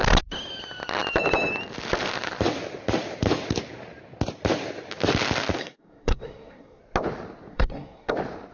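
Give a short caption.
Fireworks going off: a rapid barrage of sharp bangs and crackling.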